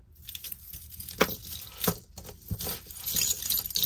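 Costume jewelry clinking and jangling as it is handled: beads and metal chains tapping together in scattered light clicks, with a run of high metallic jingling near the end as a beaded necklace is drawn out of a tangled pile.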